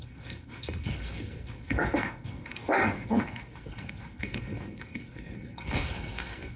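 Almost four-week-old puppies giving short yelps and whimpers, a few cries about two seconds in and the loudest about three seconds in. A brief scuffling noise near the end.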